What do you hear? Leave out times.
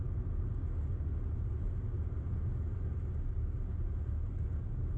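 Audi car driving at a steady pace: a steady low rumble of engine and road noise.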